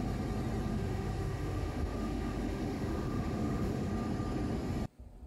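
Steady rumbling background noise with a faint high hum, cutting off abruptly about five seconds in.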